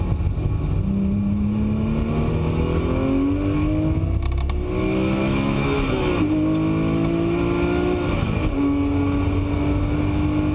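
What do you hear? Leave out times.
Porsche 997 GT3 RS Mk2's naturally aspirated flat-six heard from inside the cabin, revving up through the gears with sharp drops in pitch at each upshift.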